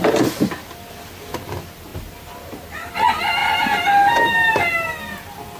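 A rooster crowing once, heard faintly in the background: one call of about two seconds that falls in pitch at the end. A few short clicks come near the start, before it.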